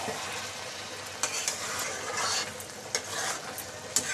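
Metal ladle stirring and scraping a thick cabbage and fish head curry in a kadai, over a steady sizzle, with several sharp clicks where the ladle knocks the pan.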